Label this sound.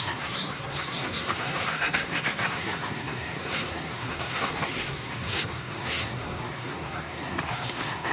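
dog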